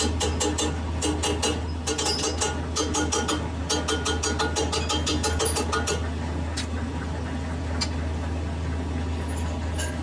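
Steady low hum of shop machinery with a fast, even series of light metallic ticks, about five a second, that stop about six seconds in; afterwards only the hum and an occasional tick.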